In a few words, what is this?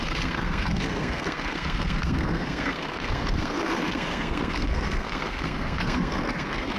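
skis on snow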